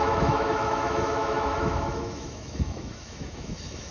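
The air horn of an MLW M420W diesel locomotive sounding one long chord that stops about two seconds in. Under it the train runs on, with the low rumble and scattered clicks of wheels on the track.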